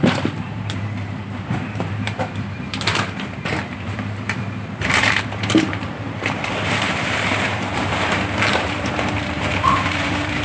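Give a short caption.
Dry cat food kibble being poured from its plastic bag into a plastic container: a stream of small crackles and rattles with the bag crinkling and the container lid being handled.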